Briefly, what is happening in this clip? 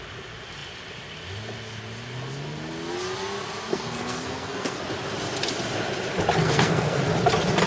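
Older high-floor Konstal tram approaching on its track: the electric traction motors whine, rising in pitch as it picks up speed. Sharp clicks and a growing rumble from the wheels on the rails follow as it comes closer.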